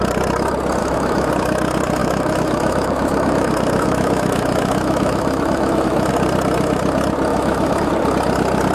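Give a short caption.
International Harvester TD-40 TracTracTor crawler's diesel engine running steadily under load while pulling a plow.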